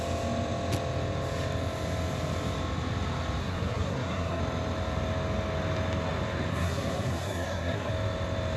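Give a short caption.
Steady low hum of a running engine, even in level and pitch throughout.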